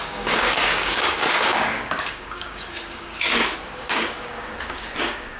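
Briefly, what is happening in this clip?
Crunchy protein nachos being chewed.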